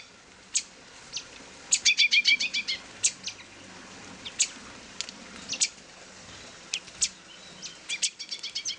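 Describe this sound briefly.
Songbirds chirping.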